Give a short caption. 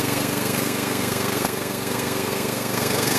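Riding lawn mower engine running steadily, heard up close from a camera bolted to the mower's hood as it drives.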